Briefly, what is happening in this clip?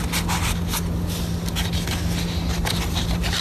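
Paper handling: a card tag slid into a paper pocket and thick tea-stained and eco-dyed journal pages turned, giving scattered rustles and soft taps over a faint steady low hum.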